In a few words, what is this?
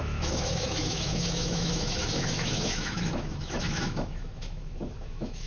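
water tap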